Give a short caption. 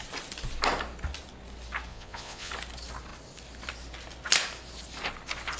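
Sheets of paper being leafed through and turned: a run of irregular rustles and swishes.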